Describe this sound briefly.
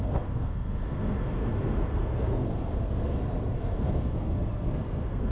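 Wind rushing over a hood-mounted GoPro on a moving car, with road noise underneath.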